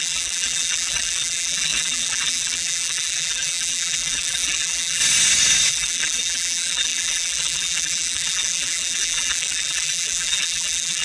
between the Lincoln Park Zoo and the Lincoln Park Conservatory